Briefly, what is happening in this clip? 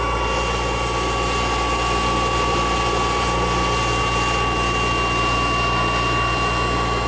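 Turbine engine of a 700-size RC helicopter running at flight power, a steady high whine over the rush of the main rotor, as the helicopter lifts off and climbs away.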